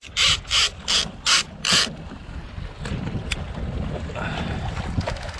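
Clicker on a conventional fishing reel ratcheting in five short bursts as line is pulled off the spool by hand, followed by a steady low rumble with a few faint clicks.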